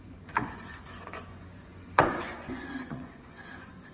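Western red cedar chair parts being handled and fitted together: two sharp wooden knocks, the louder about two seconds in, each followed by lighter rubbing and knocking of wood on wood.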